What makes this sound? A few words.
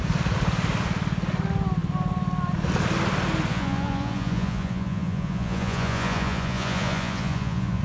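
ocean waves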